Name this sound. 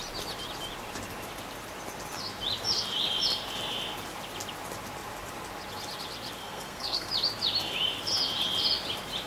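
songbird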